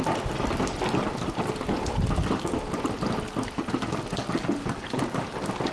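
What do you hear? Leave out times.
Meltwater from thawing snow dripping and trickling, an irregular steady patter of drops.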